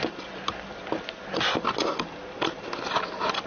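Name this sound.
clicks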